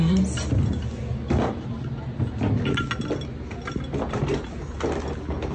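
Footsteps of someone walking along a hallway carrying a loaded breakfast tray, a soft knock roughly every second.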